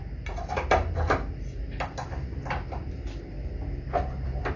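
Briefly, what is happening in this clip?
A T5 fluorescent tube being fitted into the lampholders of a fluorescent light fixture: a series of irregular clicks and knocks as the tube is pushed and seated.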